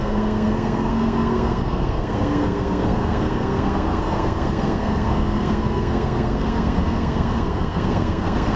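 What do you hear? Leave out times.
Ford Mustang GT's V8 heard from inside the cabin while lapping a race track, its note climbing in pitch again and again as the car accelerates through the gears. Road and wind noise run underneath.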